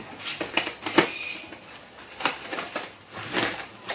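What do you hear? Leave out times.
A cardboard shipping box handled and unpacked by hand: irregular rustles, scrapes and knocks of cardboard flaps and packaging.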